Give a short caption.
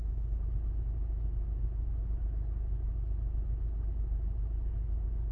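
Steady low rumble of a vehicle engine idling.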